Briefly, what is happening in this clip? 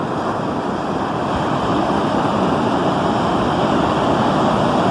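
Ocean surf breaking and washing up a sandy beach: a steady rushing of water that swells louder and eases back as the waves come in.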